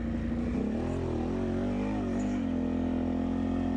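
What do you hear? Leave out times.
Can-Am Outlander ATV engine running steadily as the quad cruises along a grassy trail.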